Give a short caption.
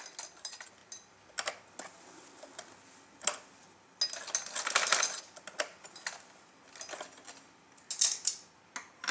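Old black household sewing machine stitching a zip seam in runs.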